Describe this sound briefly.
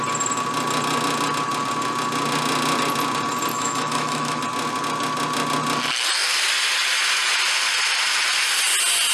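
A drill press running steadily as it drills into a mild steel block held in a vise.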